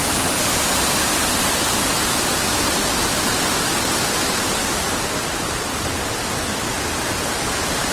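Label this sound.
waterfall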